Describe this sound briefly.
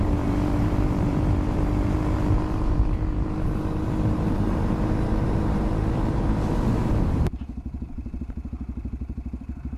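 Beta RR 125 motard's single-cylinder four-stroke engine running at a steady pitch on the move.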